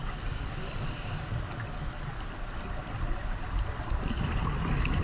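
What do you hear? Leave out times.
Underwater sound of a scuba diver's breathing.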